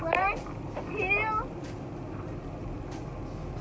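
Two short, high-pitched whiny cries from a small child: the first right after a sharp click about a third of a second in, the second a moment later. After that only the quiet background of the car cabin.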